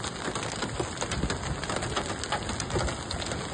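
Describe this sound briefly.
Heavy hail falling: a dense, steady clatter of countless hailstones striking the ground.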